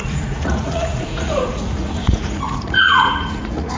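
Young puppies whining while feeding from a dish of dry kibble: a few short, high, falling whines, the loudest about three seconds in. A single sharp click sounds a little after two seconds.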